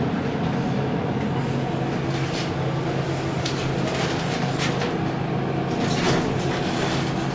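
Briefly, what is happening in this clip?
ThyssenKrupp hydraulic (oildraulic) passenger elevator riding up: a steady mechanical hum from the running pump unit.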